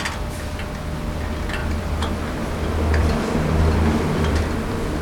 berlin, mittelbuschweg: fahnenmasten - the city, the country & me: flagstaffs
wind-whipped ropes of flagstaffs
the city, the country & me: july 20, 2013